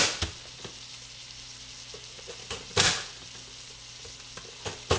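Hand-pressed vegetable chopper slammed down through onion, each stroke a sharp plastic clack: one at the start, one about three seconds in, and two close together near the end. Under it, ground beef sizzles faintly in an oiled skillet.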